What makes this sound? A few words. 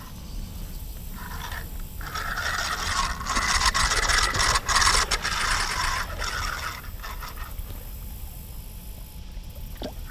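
water splashing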